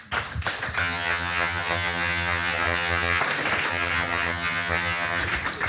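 Audience applause: many hands clapping steadily for several seconds.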